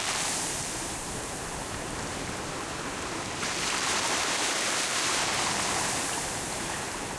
2. waves, close recording, beach, portugal
A very close recording of waves coming to the beach. I did it to get more details on the small differenc sounds waves are producing.
portugal, water, shore, sea, beach